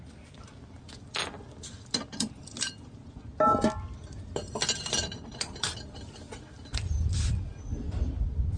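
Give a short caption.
Dishes and utensils clinking and knocking while food is prepared: a run of separate clinks.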